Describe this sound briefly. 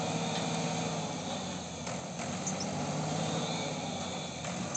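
Farm tractor's diesel engine working, its revs rising and falling again and again.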